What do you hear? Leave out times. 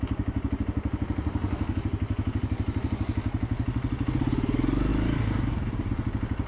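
Motorcycle engine running under way, a steady low pulsing beat of the firing strokes.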